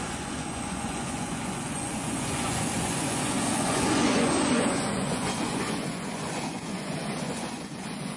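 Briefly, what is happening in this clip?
Passenger trains rolling slowly through a sharp curve: a steady rumble of wheels and running gear, with a few clacks over rail joints.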